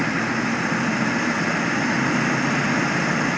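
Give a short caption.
Class 43 HST power car's Paxman VP185 diesel engine running, getting louder in steps as it powers up and the train pulls away.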